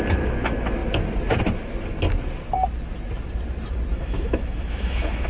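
Low, steady road and engine rumble inside a moving car, heard through a dashcam, with scattered light clicks and one short beep about two and a half seconds in. A single sharp knock comes at the very end.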